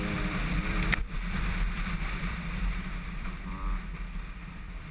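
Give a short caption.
Dirt bike engine running hard on a rough forest trail, its revs rising and falling over and over as the rider accelerates, shifts and backs off.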